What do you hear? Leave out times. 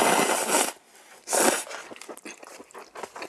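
Close-up eating of cup ramen noodles.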